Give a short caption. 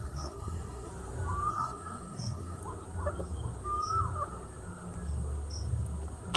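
Domestic pigeons cooing low.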